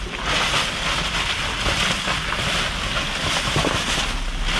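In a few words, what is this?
plastic bags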